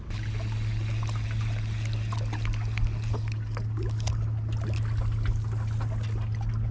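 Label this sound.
boat engine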